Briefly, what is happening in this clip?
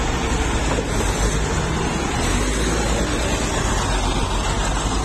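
A crawler tractor's diesel engine running loudly and steadily.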